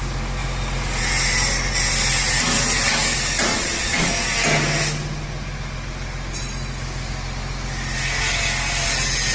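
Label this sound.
truck crane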